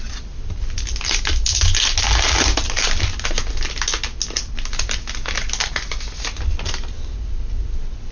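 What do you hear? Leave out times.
Baseball trading cards flipped one by one through the hands, card sliding and flicking against card in quick rustles.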